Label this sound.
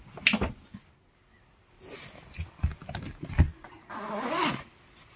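cat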